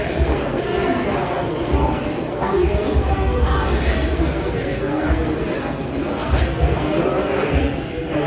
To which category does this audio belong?
Soundscapes > Indoors